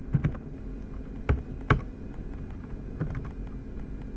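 Computer keyboard typing: a handful of separate keystrokes spread unevenly, the sharpest click about two seconds in, as single-letter commands are entered.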